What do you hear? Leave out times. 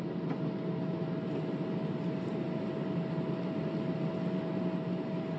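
Steady cabin roar inside a Boeing 777-300ER on descent, engine and airflow noise heaviest in the low range.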